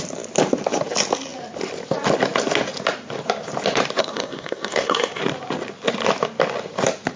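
Plastic toy packaging and sticky tape crinkling and crackling in quick, irregular snaps as they are handled and pulled apart.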